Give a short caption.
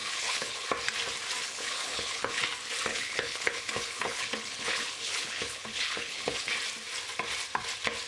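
Diced vegetables and tomato and pepper paste frying in oil in a stainless steel pot, stirred with a wooden spoon: a steady sizzle with many small crackles and taps of the spoon against the pot.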